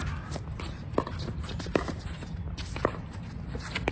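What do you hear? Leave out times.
Pickleball paddles hitting a hard plastic ball in a long doubles rally.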